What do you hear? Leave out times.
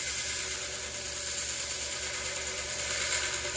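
Small electric shop tool motor running steadily.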